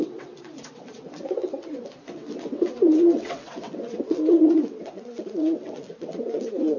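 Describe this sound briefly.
Several domestic pigeons (rock doves) cooing, their low rolling coos overlapping almost without a break.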